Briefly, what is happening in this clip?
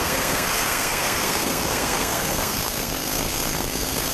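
Pneumatic chipping hammer hammering rapidly and continuously with its pointed chisel against steel weld seams, knocking slag and spatter off fresh fillet welds.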